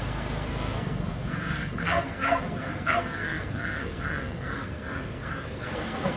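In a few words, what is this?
duck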